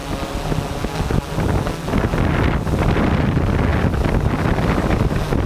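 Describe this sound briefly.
Wind buffeting a microphone on a moving camera: loud, rough and gusty.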